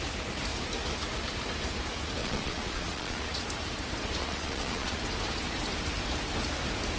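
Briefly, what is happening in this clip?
Steady hiss of rain falling, with a low rumble underneath.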